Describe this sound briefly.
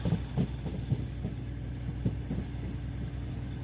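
Train running, heard from on board: a steady engine hum with wheels clicking over rail joints.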